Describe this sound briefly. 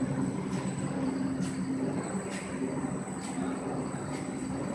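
Corrugated cardboard production line and its stacker running: a steady machinery hum with a thin high whine.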